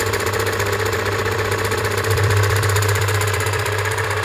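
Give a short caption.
Kodak Instamatic M66 Super 8 projector running steadily.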